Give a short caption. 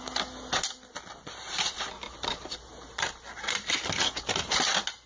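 Knife stabbing into a pie on a table.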